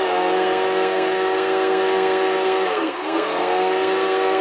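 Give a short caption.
A steady machine drone with a motor-like pitch.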